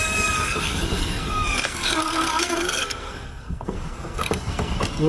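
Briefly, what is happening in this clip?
Drive train of a horse-powered sawmill (line shafts, pulleys and belts) turning over as the horse starts walking.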